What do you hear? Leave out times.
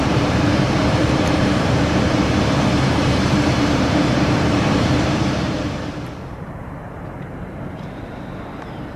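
Steady whine and rumble of aircraft running on an airport ramp.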